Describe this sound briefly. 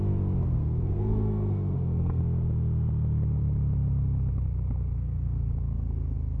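KTM 1290 Super Duke R's V-twin engine under way, its pitch climbing as the throttle is opened and falling away as it is closed, several times over.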